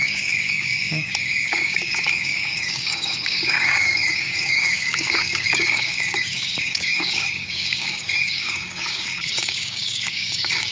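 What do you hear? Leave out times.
Insects chirring steadily, a high line pulsing on and off throughout, with scattered small splashes and sloshes of water as a hand moves about in a plastic tub holding freshly caught climbing perch.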